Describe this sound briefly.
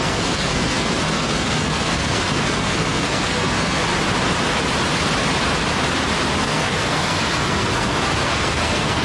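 Waterfall cascading right beside the microphone: a loud, steady rush of falling water.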